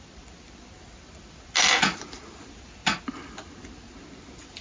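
Small electrical parts handled at a wooden table: one sharp clatter with a brief metallic ring about two seconds in, then two light clicks about a second later, as a spade connector is fitted onto a fuse-holder wire.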